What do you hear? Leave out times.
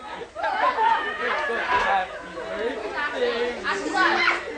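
Indistinct chatter of a group of people talking over one another.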